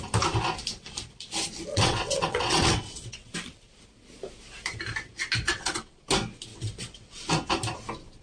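Irregular light plastic clicks and knocks as plastic caps are pressed onto the post tops of a plastic basket organizer and the plastic baskets are handled. The loudest knocks come a little past one and a half and two and a half seconds in.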